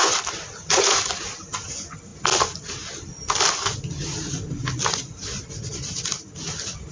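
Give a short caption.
Hands crumbling, rubbing and pressing gritty red sand in a plastic tub, close to the microphone.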